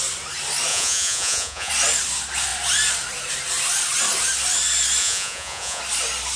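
Electric motors of 1/10-scale RC drift cars whining as they drift, the high-pitched whine rising and falling again and again with the throttle, over a steady hiss.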